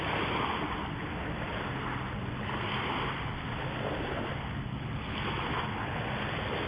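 Surf washing on the beach with wind buffeting the microphone: a steady loud rush that swells every couple of seconds.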